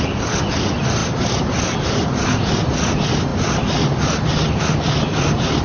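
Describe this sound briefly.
Wooden bow drill in steady use.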